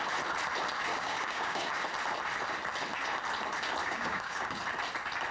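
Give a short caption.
Audience applauding: many people clapping together.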